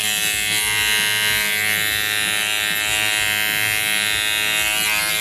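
Electric hair clipper running steadily, used over a comb to feather off beard hair without taking length.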